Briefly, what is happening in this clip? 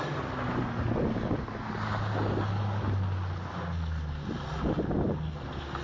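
Banger car being driven around a yard, its engine revving up and down over and over. A high whine rises and falls with the revs at times.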